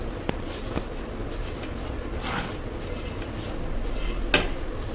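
Hands mixing oil into dry wheat flour in a stainless-steel bowl: soft rustling and rubbing, with a single light knock against the bowl near the end.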